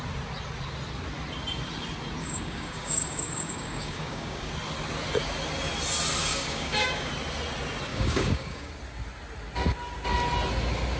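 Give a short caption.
Steady hum of city street traffic, cars passing on a busy road.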